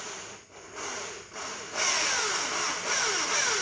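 Electric drill boring a 6 mm hole into a VW engine case's oil gallery plug to extract it, run slowly. It starts in short bursts, then runs steadily and louder from about two seconds in.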